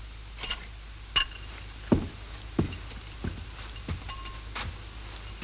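Two light glass or dish clinks, then slow, even footsteps: short dull thuds about one and a half a second.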